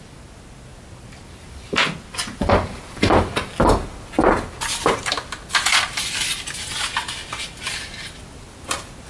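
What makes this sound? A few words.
footsteps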